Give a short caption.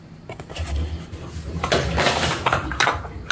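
Miniature toy cookware and plastic utensils being handled and set down: irregular light clicks, taps and rustling.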